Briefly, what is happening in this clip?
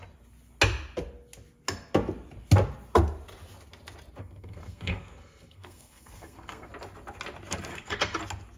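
Hands working at the black plastic brace over a Sea-Doo personal watercraft's engine bay.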